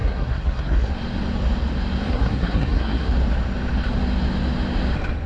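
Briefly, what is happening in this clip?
Snowmobile engine running at speed, heard from the sled's handlebars, with a heavy wind rumble on the microphone.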